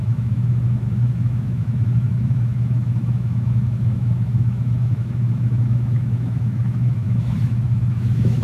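Domestic cat purring, a steady low rumble close to the microphone, with soft rustling of fur near the end.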